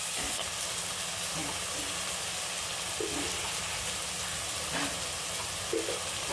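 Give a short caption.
Sliced onions, tomatoes, curry leaves and green chillies sizzling in oil in a heavy black pot, while a metal spatula stirs them with frequent scrapes and taps against the pot.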